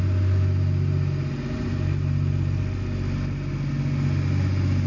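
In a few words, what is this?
air compressor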